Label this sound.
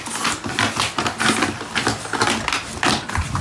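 dog scratching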